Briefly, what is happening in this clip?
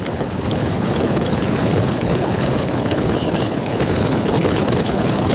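Wind rushing over the microphone of a Bajaj Pulsar NS160 motorcycle riding at road speed.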